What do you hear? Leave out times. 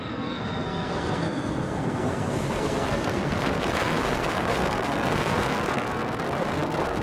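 KLM Airbus A330 jet engines on final approach with the landing gear down, passing low overhead: a steady loud jet roar.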